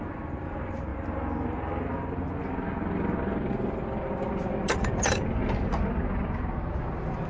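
Steady low rumble of outdoor urban background noise, with a few sharp clicks about four and a half seconds in.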